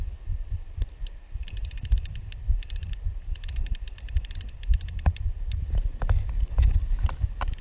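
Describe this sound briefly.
Fly reel's click-and-pawl ratchet buzzing in quick runs of clicks as the handle is cranked to wind in line, several spells with short pauses between, over a low rumble.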